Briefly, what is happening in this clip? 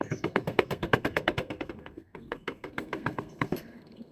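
Wood carving chisel driven into a softwood board by quick taps of the hand on its handle.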